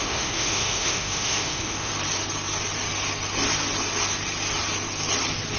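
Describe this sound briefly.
Silicone spatula stirring and scraping a thick palm-pulp and milk-powder mixture around a nonstick frying pan, in repeated soft strokes over a steady faint hiss of the mixture cooking.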